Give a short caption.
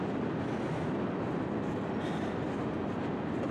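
Covered hopper cars of a Canadian Pacific grain train rolling past: a steady rumble of steel wheels on rail with scattered clacks over the rail joints.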